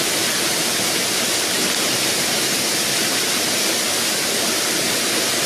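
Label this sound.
ambient noise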